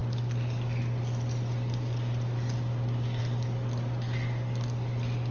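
Scattered light ticks and crinkles of hands handling a small item, over a steady low hum.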